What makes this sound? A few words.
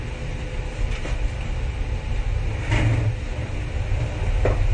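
rumble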